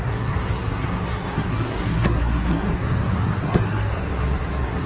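Steady low rumble of city traffic heard from high up a building, with two light clicks in the middle.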